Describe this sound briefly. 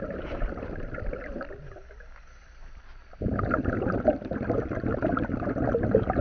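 Scuba regulator exhaust bubbles recorded underwater.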